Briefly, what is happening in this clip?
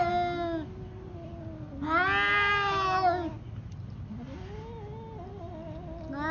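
Two cats yowling at each other in a standoff before a fight.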